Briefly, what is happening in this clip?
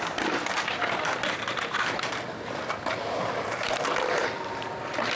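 Skateboard wheels rolling over concrete, with many sharp clacks and knocks of boards striking the ground. More than one board is riding at once.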